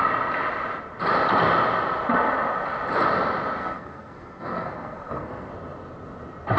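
Skateboard wheels rolling on a concrete floor, rising and fading in several swells as riders pass, with one sharp clack about two seconds in.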